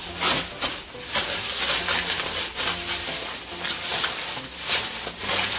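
Plastic bags and plastic toy packaging crinkling and rustling as they are handled, with irregular crackles throughout.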